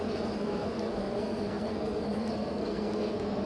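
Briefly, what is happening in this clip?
Car tyres rolling over the corrugated decking of the Ponte 25 de Abril suspension bridge make a steady, pitched, humming drone with a low rumble beneath it, unbroken and even in loudness.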